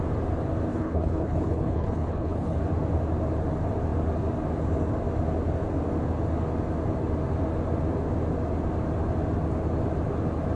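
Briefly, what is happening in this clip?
Steady road and engine noise inside a moving car's cabin, a low, even drone.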